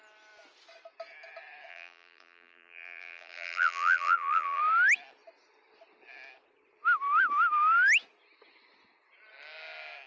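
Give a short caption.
Flock of sheep and lambs bleating.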